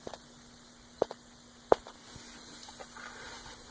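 Hot lump of melted HDPE plastic cooling in a nonstick baking pan, giving a few faint, sharp pops, the loudest about two seconds in, over a low steady hum.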